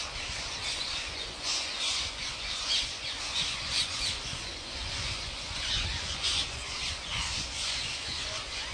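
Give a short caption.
A large flock of rose-ringed parakeets squawking together in a dense, unbroken chorus of shrill calls.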